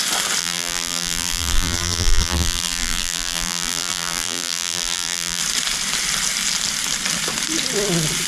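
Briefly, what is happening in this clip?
Steak searing in hot oil in a cast-iron skillet.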